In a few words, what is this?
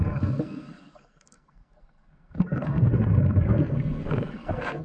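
water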